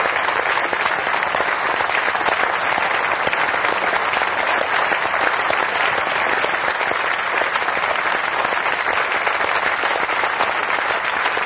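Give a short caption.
A large audience applauding.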